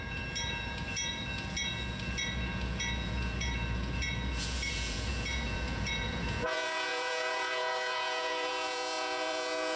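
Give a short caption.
BNSF GE Dash 9-44CW locomotives leading a loaded rail train past a grade crossing.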